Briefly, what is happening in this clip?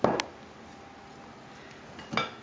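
Metal stand-mixer bowl and dough hook clanking as sticky marshmallow fondant is pulled out by hand: irregular knocks and clinks in several clusters.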